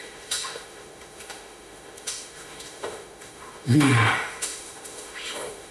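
Light clinks and taps of dishes and utensils at a meal table, with one short, low-pitched vocal sound about four seconds in, the loudest thing here.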